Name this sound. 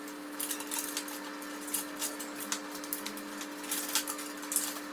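bicycle parts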